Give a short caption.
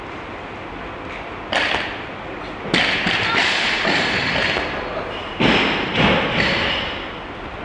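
A barbell loaded with bumper plates being lifted in a clean and jerk: the plates clank and the lifter's feet stamp on the platform in a few separate thuds.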